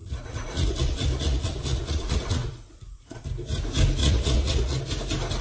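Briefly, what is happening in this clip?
Lemon rind being grated on a flat handheld fine metal grater for zest.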